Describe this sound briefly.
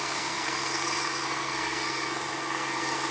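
Diesel engine of a Challenger MT rubber-tracked tractor running steadily while it turns with a mounted reversible plough.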